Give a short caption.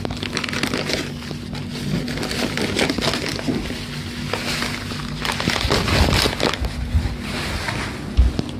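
Paper towels and plastic wipe packets rustling and crinkling as a hand rummages in a supplies basket.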